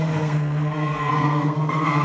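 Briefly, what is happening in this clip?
Toyota Corolla Altis race cars running hard through a corner, engines held at steady revs.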